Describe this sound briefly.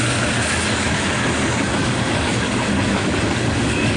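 Freight train of tank cars rolling past, a steady loud rumble and rattle of steel wheels on the rails.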